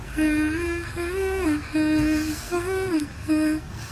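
A woman humming a short tune softly with her mouth closed, in about six brief held notes that glide up and down in pitch.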